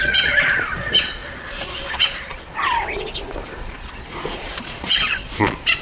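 Tiny lion cubs giving high-pitched mewing calls: one held cry in the first second and a falling cry about three seconds in. Several sharp clicks or snaps are mixed in as they scramble on the tree.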